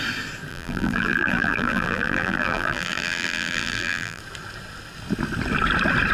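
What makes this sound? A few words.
scuba bubbles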